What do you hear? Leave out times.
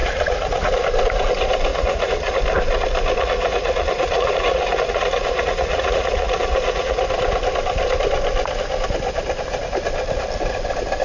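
Steady mechanical whirring of the pool's water-circulation equipment heard through the water.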